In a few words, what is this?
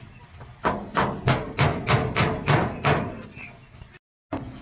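hand tool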